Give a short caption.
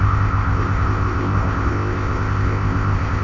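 Steady low background rumble.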